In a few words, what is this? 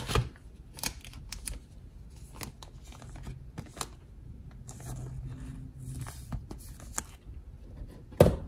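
plastic sleeve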